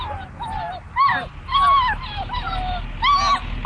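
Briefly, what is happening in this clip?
Great Danes whining and yipping: runs of many short, arching high-pitched calls in quick succession, with a few louder yelps standing out.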